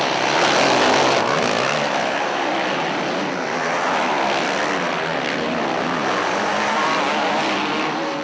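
Motocross bikes racing, several engines revving up and down together.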